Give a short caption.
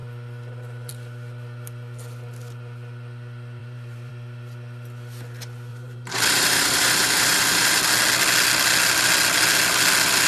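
ROYAL industrial sewing machine doing machine embroidery.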